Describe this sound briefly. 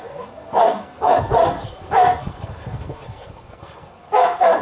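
A dog barking.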